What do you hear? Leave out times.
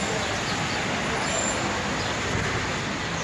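Street ambience: steady traffic noise with people talking in the background.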